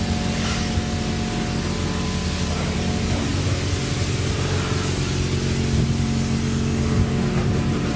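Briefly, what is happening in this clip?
Pressure washer jet spraying water onto a car's paintwork: a steady hiss with a steady hum underneath.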